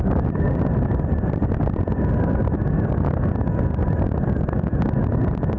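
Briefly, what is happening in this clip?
Motorcycle on the move at road speed: steady wind buffeting on the camera microphone over the engine and road noise.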